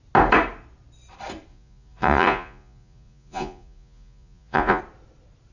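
A cup set down on a saucer three times, each a sharp double clink with a short ring. Fainter single clinks fall between them.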